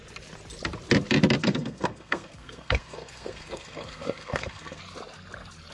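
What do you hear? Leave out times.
Irregular knocks and clicks of a fishing rod and reel being handled against the boat.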